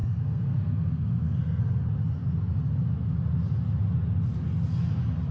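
Steady low rumble of a subway train running, heard from inside the passenger car.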